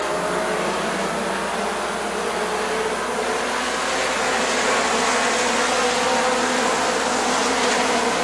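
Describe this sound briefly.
Pony stock cars' small four-cylinder engines running hard together as the field laps the dirt oval, a steady buzzing drone of several engines.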